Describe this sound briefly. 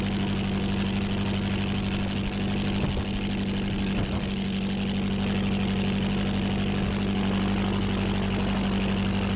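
Half-scale replica ENV Type F water-cooled V8 aero engine running steadily on a test stand, driving its propeller.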